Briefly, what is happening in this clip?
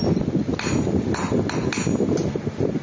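Hand hammer striking a cold chisel held on a thin iron rod on an iron anvil block, cutting into the rod.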